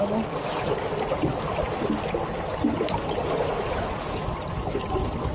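Water trickling and lapping close by, with a few faint clicks and knocks scattered through.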